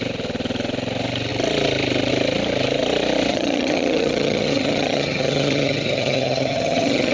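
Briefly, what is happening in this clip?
Dirt bike engine running at low, changing revs, with scattered sharp knocks and clacks.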